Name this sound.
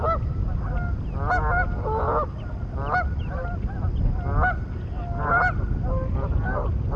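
geese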